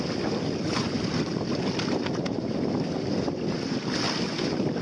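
Wind buffeting the microphone over the rush and lap of water along the hull of a small sailboat under way, a steady noise with no breaks.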